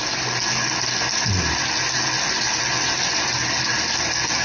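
Steady hiss of water running from a tap into a bathroom sink, with a short low vocal sound about one and a half seconds in.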